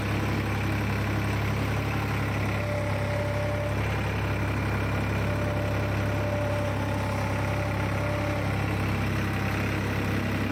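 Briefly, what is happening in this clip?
New Holland 3600-2 tractor's diesel engine idling steadily.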